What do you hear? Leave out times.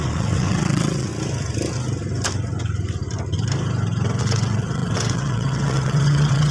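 Small vehicle engine running while driving, likely a motor tricycle.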